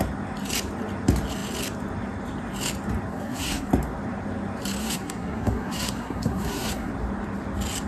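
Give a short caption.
Snap-off craft knife blade shaving slices off a crumbly, sandy moulded block.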